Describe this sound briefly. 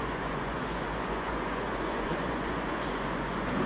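Steady background rush of noise with a few faint clicks, without speech.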